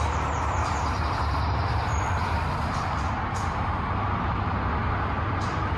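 Renault Twingo's petrol engine idling steadily, a low even hum heard from behind the car near the exhaust.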